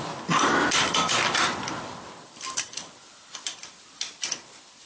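Spanner clicking and clinking against the bolts of a milling machine's nodding head as they are loosened: a quick run of sharp metallic clicks and knocks in the first two seconds, then scattered faint ticks.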